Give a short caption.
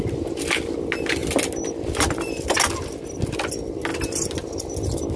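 A small engine running steadily, with irregular sharp clinks and clatters over it.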